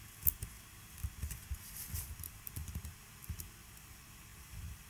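Typing on a computer keyboard: a run of quiet, irregular keystrokes for about three and a half seconds, then a single sharp click near the end.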